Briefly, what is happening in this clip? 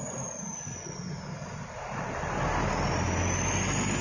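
Road traffic at a busy junction: the engines of trucks, buses, cars and motorcycles make a steady low rumble.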